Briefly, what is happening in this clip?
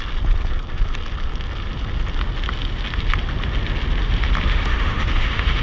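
Mountain bike riding fast down a dirt and gravel track: steady noise of the tyres rolling over the loose surface, with wind buffeting the camera microphone as a constant low rumble.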